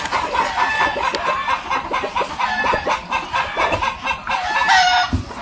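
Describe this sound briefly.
Chickens clucking and a rooster crowing, over the repeated knocking strokes of a long bolo knife cutting a tuna into steaks on a wooden board.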